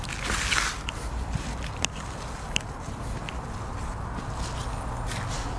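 Gloved hands digging and sifting through a loose mound of potting mix (peat moss, perlite and manure), with a soft scraping rush about half a second in and a few light clicks scattered through.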